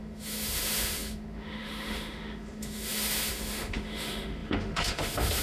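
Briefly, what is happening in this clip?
A closet door is opened.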